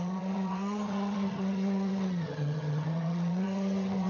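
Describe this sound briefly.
Suzuki rally car's engine held at high revs, the pitch rising and falling through several long swells, as the car is driven out of a roadside ditch.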